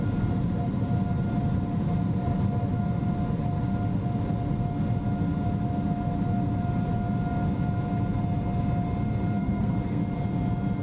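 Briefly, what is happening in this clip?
Boeing 777-300ER's GE90 engines spooling up to takeoff thrust.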